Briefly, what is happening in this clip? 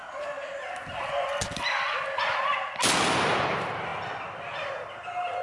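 Beagles baying on a rabbit's track.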